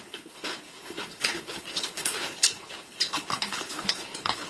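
Eating at the table: irregular small clicks and taps of utensils on dishes, several a second.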